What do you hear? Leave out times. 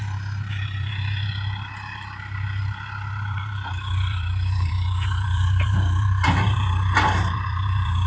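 Backhoe loader's diesel engine running with a steady low drone.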